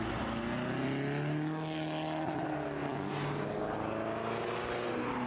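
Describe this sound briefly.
Modified car engines accelerating away, the engine note climbing and dropping back again and again as they rev and change up through the gears.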